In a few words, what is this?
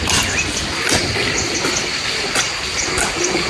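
knocks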